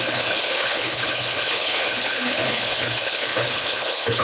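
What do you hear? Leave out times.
Chopped tomatoes and onions sizzling in hot oil in an aluminium pressure cooker, stirred with a wooden spatula that knocks against the pot now and then. Steady sizzle with a few sharp clicks of the spatula.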